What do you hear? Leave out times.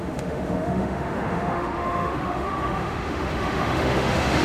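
Formation of Kawasaki T-4 jet trainers flying overhead, their twin turbofan engines making a steady jet roar.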